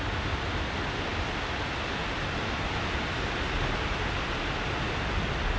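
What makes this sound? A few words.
rain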